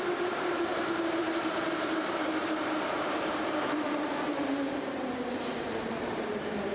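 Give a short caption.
Metro train pulling into the station. Its motor whine falls steadily in pitch as it slows, over the loud rumble of the train.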